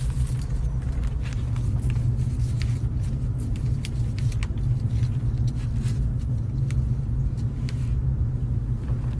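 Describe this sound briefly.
Soft, irregular scratching and rustling with small clicks as fingers twist rabbit fur into yucca cordage to make yarn, over a low steady hum.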